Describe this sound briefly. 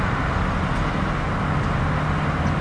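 Steady low rumble and hum of a distant cargo ship's diesel engine running under way, over constant outdoor background noise.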